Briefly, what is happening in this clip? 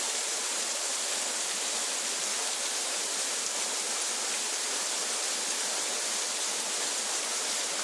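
Heavy summer rain pouring steadily onto paving, a dense, even hiss. Close by, a drainpipe gushes its overflow onto the pavement.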